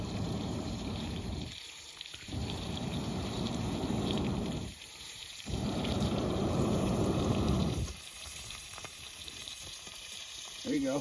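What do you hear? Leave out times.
Pocket bellows (a metal blow tube) blown into campfire coals to bring them up.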